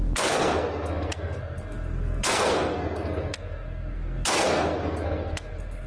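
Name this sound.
rifle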